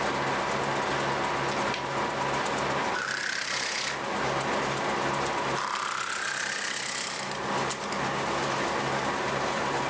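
1930s Osbyverken side planer, its large cutter disc spinning at full speed while barrel staves are planed along their edges: a loud, steady machine whir with a constant hum. Twice the sound changes into a higher, rising whine, once for about a second and once for nearly two, as the wood is cut. Two sharp knocks come about six seconds apart.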